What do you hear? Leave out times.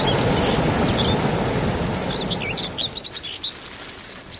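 Flowing stream water rushing, with small birds chirping over it.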